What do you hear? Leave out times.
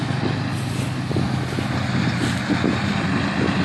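Hustler Super Z zero-turn mower's engine and spinning blades running under load while cutting tall dry grass.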